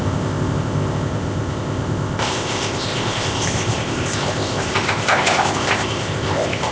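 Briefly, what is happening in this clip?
Steady low electrical hum of kitchen equipment.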